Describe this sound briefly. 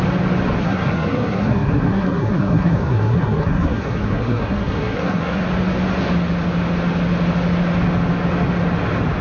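Steady road and engine noise inside a car's cabin at highway speed.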